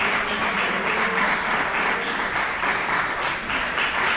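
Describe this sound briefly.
Audience applauding steadily, a dense, continuous clapping that holds its level throughout.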